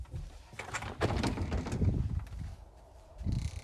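Wind buffeting the phone's microphone: irregular low rumbling gusts, loudest for about a second from just past the one-second mark and again briefly near the end, after a sharp click at the very start.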